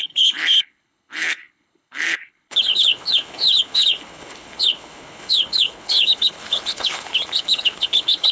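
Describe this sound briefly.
Mallard ducklings peeping in quick runs of high calls.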